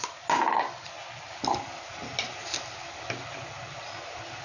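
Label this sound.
spoon and pot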